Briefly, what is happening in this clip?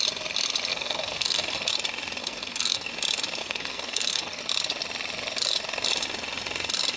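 The clockwork mechanism of a 1960s Alps wind-up bear toy running: a steady whirr of the spring motor and gears, with quick, repeated clicking. The toy is working as it should.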